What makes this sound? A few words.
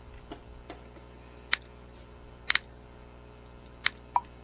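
computer mouse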